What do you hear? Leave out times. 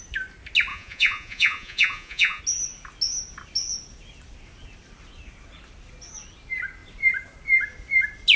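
Small birds singing in scattered bursts of chirps and quick trills.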